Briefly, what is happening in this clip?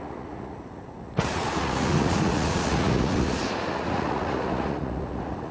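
Wind gusts buffeting the camera microphone over the sound of surf.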